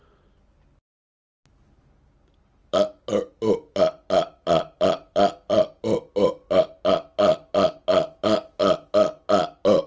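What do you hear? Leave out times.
A man burping rapid-fire.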